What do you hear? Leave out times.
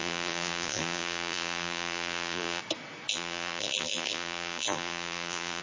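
Computer mouse and keyboard clicks: scattered single sharp clicks.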